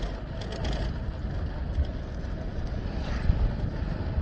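Motorcycle running at a steady cruise along a rough road, its engine and the road and wind noise making a continuous low rumble, with a few faint ticks about a second in.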